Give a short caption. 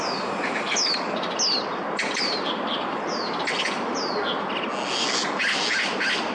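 Birds calling.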